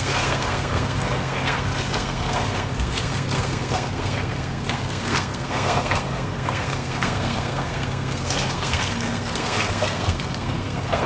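Knife filleting a redfish: a continual run of small crackling, scraping ticks as the blade works through skin and flesh on the cutting board, over a steady low hum.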